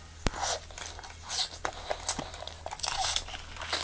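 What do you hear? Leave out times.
Close-miked eating: a person chewing and crunching mouthfuls of a cream cake topped with sliced almonds, with a metal spoon scooping against a paper box.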